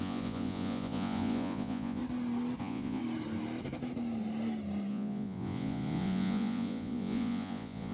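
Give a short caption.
Off-road 4x4's engine revved hard under load, its pitch climbing and dropping again and again.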